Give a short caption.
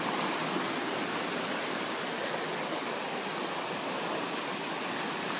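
Small waterfall cascading over rock slabs.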